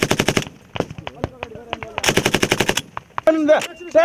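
Belt-fed machine gun firing two short bursts of about a dozen rapid shots each, one at the start and one about two seconds in, with a few single shots between. Brief shouting near the end.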